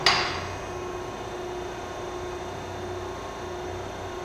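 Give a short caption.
Hydraulic tube bender running steadily as it draws square steel tubing around the die, its pump giving a steady hum.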